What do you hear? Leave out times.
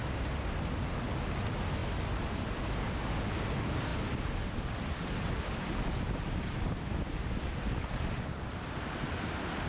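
A vehicle's tyre ploughing through floodwater on a road, throwing up a continuous rushing wake and spray. Heavy wind buffeting on the microphone adds a low rumble throughout.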